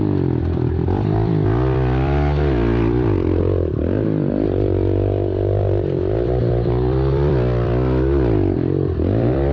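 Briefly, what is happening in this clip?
Kawasaki KLX110 pit bike's small single-cylinder four-stroke engine heard up close from the rider, running hard and revving up and dropping back in pitch several times as it is ridden through the gears and corners.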